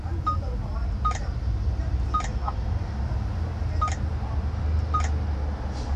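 AOCOS touch-screen GPS navigator giving a short high beep each time a finger taps its screen: about six beeps at uneven spacing, some with a faint tap click, over a steady low hum. The tap sounds are switched on in the unit's settings.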